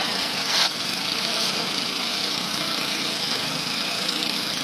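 Steady mechanical running noise, like an engine or machine idling, with one brief sharp noise about a second in.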